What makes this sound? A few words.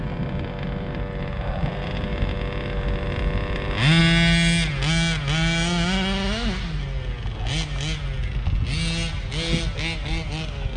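RC car engine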